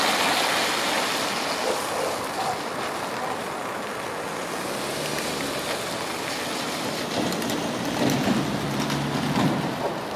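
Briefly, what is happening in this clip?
A road vehicle passing close by.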